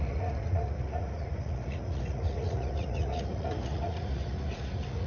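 A steady low hum with short, high bird chirps over it, several of them about two to three and a half seconds in.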